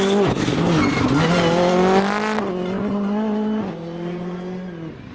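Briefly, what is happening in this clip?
Rally car engine at hard throttle, revving up and dropping back again and again as it shifts through the gears.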